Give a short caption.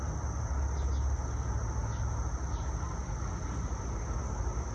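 A steady, high-pitched insect chorus drones on without a break.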